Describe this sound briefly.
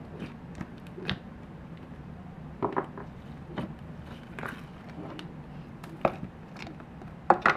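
Thick slime loaded with cereal pieces being pressed and kneaded by hand, giving irregular sticky pops and clicks.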